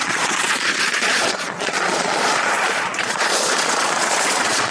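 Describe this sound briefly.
Racing skis carving and scraping on hard, icy snow through giant slalom turns.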